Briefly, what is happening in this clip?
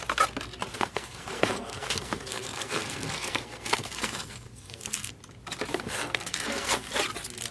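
Plastic trading-card pack wrappers crinkling and rustling as the packs are handled and laid out on a table.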